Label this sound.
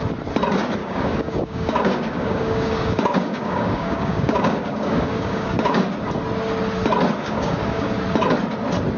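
pile driver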